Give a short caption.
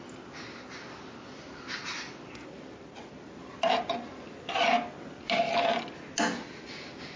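A metal spoon stirring split moong dal in water in a metal pot, scraping and clinking against the pot.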